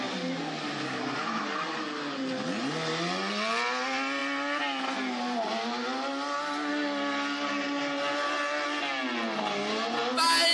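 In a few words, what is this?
car engine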